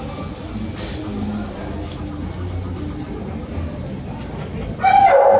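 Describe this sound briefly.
Grooming shears snipping at a Labradoodle's muzzle, small crisp clicks in short clusters.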